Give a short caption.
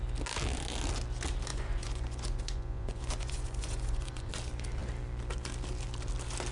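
Plastic wrapping crinkling and tearing as it is pulled off a sealed VHS clamshell case, with scattered sharp clicks from handling the plastic case.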